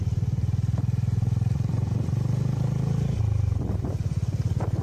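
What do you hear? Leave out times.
Engine of a moving vehicle running with a low, rapidly pulsing drone.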